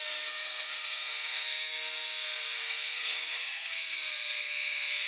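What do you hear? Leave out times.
Electric angle grinders cutting with thin abrasive discs.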